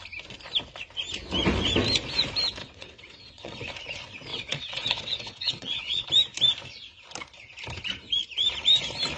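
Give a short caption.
A brood of young chicks peeping without pause, many short high cheeps overlapping.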